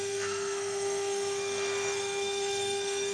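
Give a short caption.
3 kW water-cooled CNC router spindle running with a steady, high-pitched whine that stays at one even pitch and level.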